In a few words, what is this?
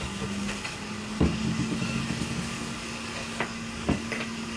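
rework station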